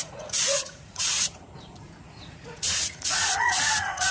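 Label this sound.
spray gun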